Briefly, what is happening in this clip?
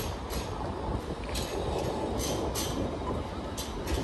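Sydney light-rail tram running past close by: a steady low rumble with a run of sharp, irregular clicks.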